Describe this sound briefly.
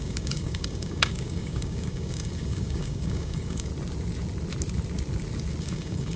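Wood fire crackling.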